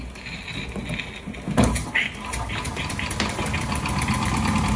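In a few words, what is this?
steam engine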